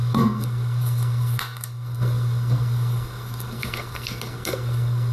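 A small plastic cup being set down on a bathroom countertop: two sharp clicks and knocks early on, then a few lighter clicks about three and a half to four and a half seconds in, over a steady low hum.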